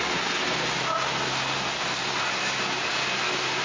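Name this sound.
car engine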